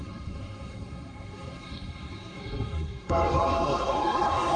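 Freight train rumbling past, then about three seconds in the locomotive's air horn starts a loud, steady multi-note chord that holds without a break.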